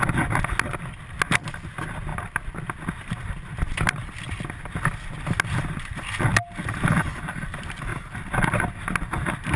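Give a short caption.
Mountain bike riding fast down a dirt forest trail: a steady rumble of the ride with the bike and camera mount rattling and knocking constantly over bumps.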